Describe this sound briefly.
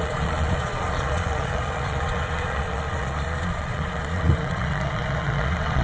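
New Holland T6.165 tractor's diesel engine running steadily as it pulls an Amazone ZA-M fertiliser spreader across a field.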